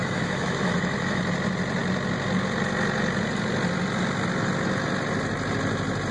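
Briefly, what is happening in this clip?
Tractor engine running steadily while it drives a rotary cutter (bush hog) through dry field grass, heard from the tractor with an even hum that does not change.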